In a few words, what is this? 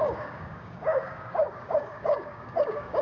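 dog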